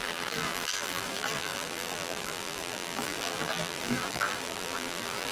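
USB cable plugs being pulled out of the rear ports of an iMac, a series of sharp plastic clicks and knocks, four louder ones and several fainter ones, as the plugs come free and the cables knock about.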